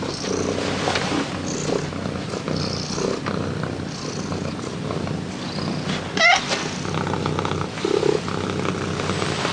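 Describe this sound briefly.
Domestic cat purring steadily and softly.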